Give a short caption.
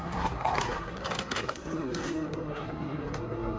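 Chain-link fence wire and a Honda dirt bike clinking and scraping against each other as the bike is forced through a gap in the fence: irregular clicks and knocks over a steady low hum.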